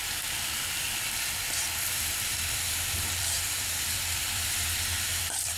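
Vegetables sizzling steadily in a pan of oil and paprika sauce over a gas flame, with a single clink of the metal spoon about five seconds in.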